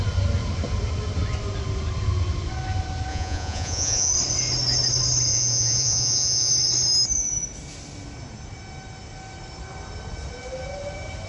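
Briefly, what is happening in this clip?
Alstom Coradia Stream 'Pop' (ETR 104) electric multiple unit at a station.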